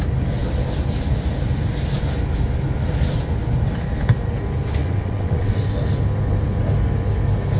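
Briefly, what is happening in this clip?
Cabin running noise of an Elizabeth line Class 345 electric train at speed: a steady low rumble and hum.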